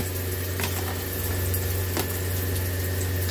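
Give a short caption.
Fish-roe fritters frying in hot oil.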